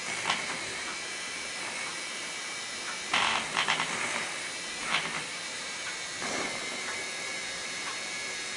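Handheld battery-powered milk frother running steadily with a thin electric buzz, its wire whisk whipping milk into foam in a ceramic cup. The sound gets louder for short spells about three and a half seconds in and again around five seconds.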